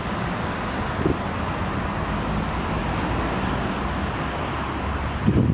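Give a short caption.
Steady rushing wind on an open beach.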